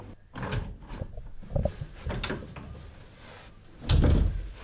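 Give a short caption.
A few soft footsteps.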